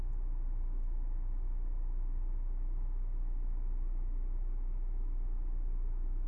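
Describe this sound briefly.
Steady low rumble and hiss inside a car cabin, even throughout.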